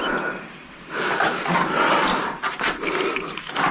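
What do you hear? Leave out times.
Irregular scrapes, knocks and rustling of a person moving about and handling things in a small, tight rock cave.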